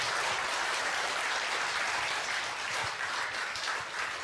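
A large audience applauding, the clapping thinning out gradually over the last second or so.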